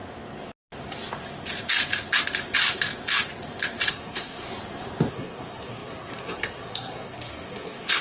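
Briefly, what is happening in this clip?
Salt-and-pepper grinder being twisted over a saucepan.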